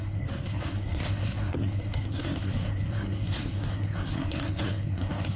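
Hands squishing and kneading sticky glitter slime, with irregular wet pops and crackles as it is pressed and pulled, over a low steady hum.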